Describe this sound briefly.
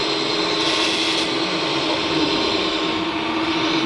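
Radio-controlled scale Bell B40D articulated dump truck running over dirt, with a steady whine and a few short hisses.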